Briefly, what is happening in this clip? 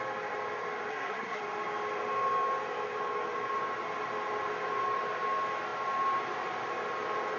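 Lionel F3 Canadian Pacific model diesel locomotive set running on O-gauge track with a freight train, a steady mechanical running sound with a held high tone, growing louder as the train draws near.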